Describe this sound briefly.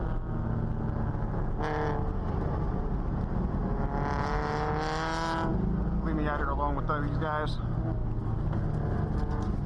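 C5 Corvette's 5.7-litre V8 heard from inside the cabin while lapping a track, revs climbing under acceleration and falling away on lifts and braking, over and over.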